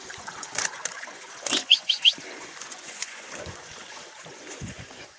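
Leaf litter and undergrowth rustling and crackling under someone moving fast through forest brush. About two seconds in, a bird gives three quick, short, high chirps.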